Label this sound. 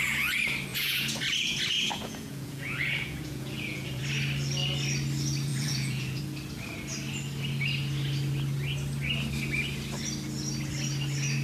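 birds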